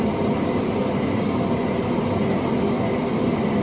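Crickets chirping in even pulses, a little more than one a second, over a steady low rumble.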